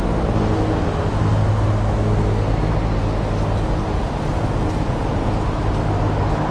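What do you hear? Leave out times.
Road traffic.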